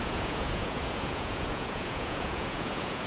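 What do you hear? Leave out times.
Ocean surf breaking on a beach.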